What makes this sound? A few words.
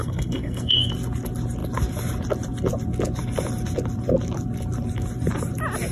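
puppy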